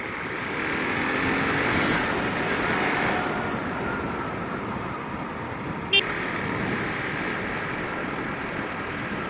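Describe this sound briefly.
Motorcycle engine under way with wind noise over the microphone.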